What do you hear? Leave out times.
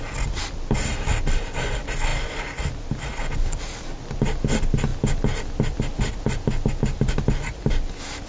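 Pencil writing on paper, close-miked: a quick run of scratchy strokes forming handwritten characters, with brief pauses between them.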